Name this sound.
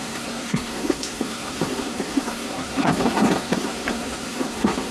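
handling noise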